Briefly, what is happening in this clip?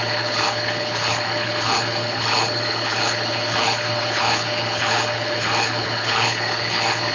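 Rose engine lathe's belt-driven cutting frame cutting the side of an ash workpiece.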